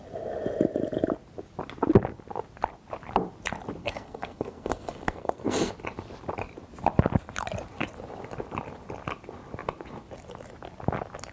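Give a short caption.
Close-miked chewing of milk caramel ice cream: a steady run of irregular wet crunches and mouth clicks, with no words.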